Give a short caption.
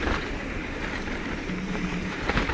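Mountain bike riding a dirt trail, heard through a helmet-mounted GoPro Hero10.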